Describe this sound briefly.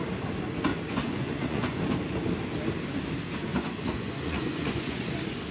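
A diesel-hauled passenger train passing close by on the adjacent track.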